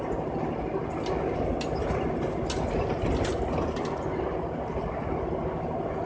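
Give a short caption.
Steady diesel engine hum of a Peterbilt 387 semi-truck heard inside its cab.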